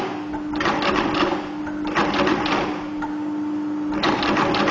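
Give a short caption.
Industrial lockstitch sewing machine for moccasins: a steady motor hum with a few single clicks.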